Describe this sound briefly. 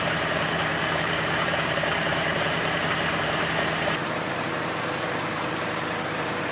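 The Ford LGT 165's 16 hp Kohler K341 single-cylinder engine runs steadily, driving the freshly repaired two-stage snowblower.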